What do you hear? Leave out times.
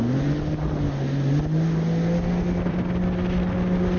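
Jet ski engine running under way over the rush of water.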